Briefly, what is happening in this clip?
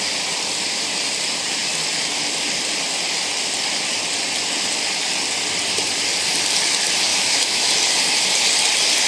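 OO gauge model freight train, a rake of PVC cement tank wagons behind a Class 27 diesel, rolling along the track: a steady rushing rumble of small wheels on rail.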